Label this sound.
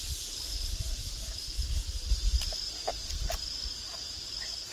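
insects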